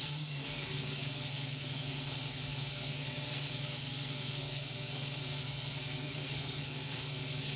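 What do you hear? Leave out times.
1959 Chevrolet Corvette's 283 V8 idling steadily.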